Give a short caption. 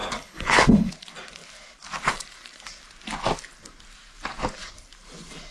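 Hands squeezing and kneading a stiff, floury bread dough in a basin: a series of separate soft squishing, crumbling bursts.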